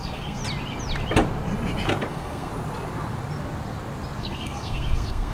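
A bird repeatedly chirping in short falling notes, while the rear hatch of a Chevy HHR is unlatched and lifted with two sharp clicks a little over a second apart. Near the end comes a louder rustling scrape as equipment is pulled from the cargo area.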